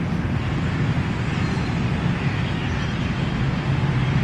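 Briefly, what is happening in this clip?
Steady low outdoor background rumble, with a few faint high calls now and then.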